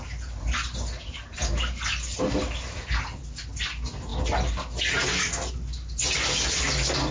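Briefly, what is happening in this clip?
Water splashing and running in a kitchen sink as things are washed by hand with rubber gloves, in uneven splashes.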